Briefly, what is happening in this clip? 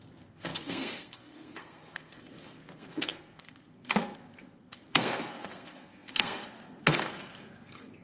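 A boxed dog playpen kit being unpacked: cardboard and packing wrap rustling and scraping, with irregular knocks and thunks as the stacked pen panels are shifted and lifted.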